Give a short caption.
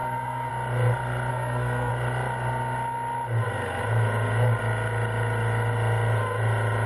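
BMW R65's air-cooled boxer twin engine running steadily at road speed.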